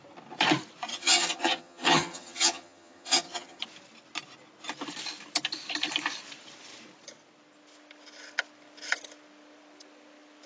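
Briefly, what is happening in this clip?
Thin aluminium sheet and a lever guillotine cutter being worked.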